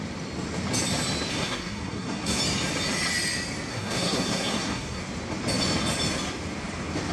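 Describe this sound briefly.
Freight cars of a manifest train rolling past close by: steady wheel-on-rail noise that swells and dips as each car's trucks go by, with a thin high squeal from the wheels at times.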